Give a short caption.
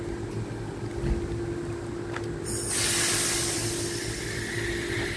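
Oscar H-set double-deck electric multiple unit pulling away from the platform.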